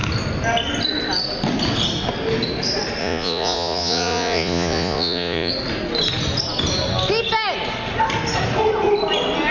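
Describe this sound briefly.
A basketball dribbling and bouncing on a hardwood gym floor during play, mixed with indistinct voices of players and onlookers.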